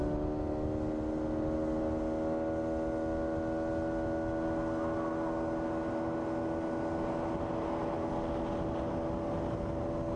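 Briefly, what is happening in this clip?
Small outboard motor on an inflatable dinghy running flat out, a steady high engine note over water noise.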